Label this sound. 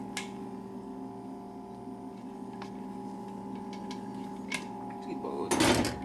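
pouring water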